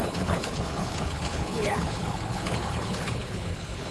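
Steady low rumble of outdoor background noise on a phone microphone, with faint voices of onlookers.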